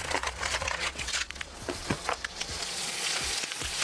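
Steak sizzling in a frying pan, a steady hiss full of sharp crackling pops.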